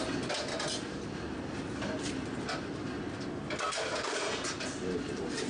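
Elevator running with its doors shut: a steady low rumble with a few sharp clicks and knocks, the loudest about four seconds in.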